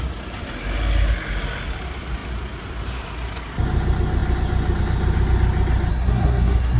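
2008 Renault Laguna's engine idling at about 1000 rpm, heard from inside the cabin. The low engine sound rises suddenly about three and a half seconds in, and a steady hiss joins near the end.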